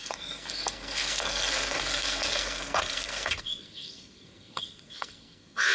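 Wooden handcart rolling and rattling over the road, swelling for about three seconds and fading out, with scattered sharp clicks and knocks. A few short chirps, and a brief loud swish with a falling tone near the end.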